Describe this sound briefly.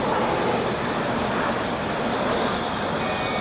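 Steady rush and rumble of strong wind on the microphone.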